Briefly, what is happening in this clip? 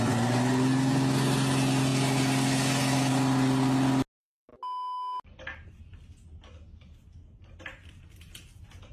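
Heavy diesel engine of a log-laden truck labouring through flood water.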